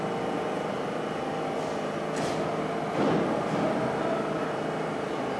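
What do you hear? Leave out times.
R-32 subway train standing at a station platform with its equipment humming steadily and a few clicks.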